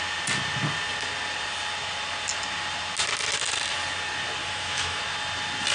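K'nex plastic rods and connectors clicking as they are handled and snapped together: a few separate sharp clicks, then a quick run of small rattling clicks about three seconds in.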